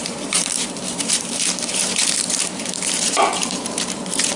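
Kitchen knife cutting a raw onion held in the hand: an uneven run of short, crisp crunching cuts, with one sharper click about three and a half seconds in.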